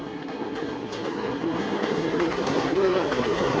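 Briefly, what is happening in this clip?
New York City subway train running through an elevated station without stopping.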